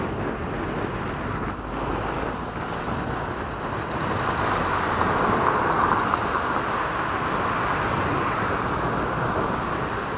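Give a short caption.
Car tyres screeching as they slide on a slippery wet road.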